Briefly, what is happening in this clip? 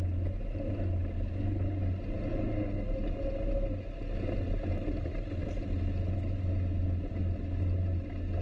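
ATV (quad) engine running continuously while riding a rough, rocky dirt trail, with a steady low rumble that swells slightly as the throttle changes.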